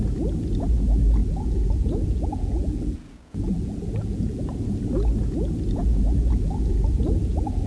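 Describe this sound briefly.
Bubbling, gurgling water with many small pops, mostly low in pitch.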